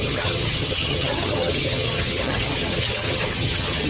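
A steady hiss of running water, with a faint click about three seconds in.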